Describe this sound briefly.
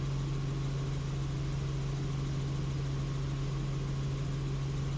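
Helicopter in flight: a loud, steady drone of engine and rotor with a constant low hum that does not change.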